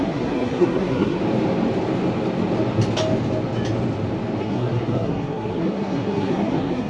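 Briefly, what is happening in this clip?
Tram running along its track, heard from inside the front of the car: a steady rolling rumble and motor hum with occasional faint clicks from the wheels on the rails.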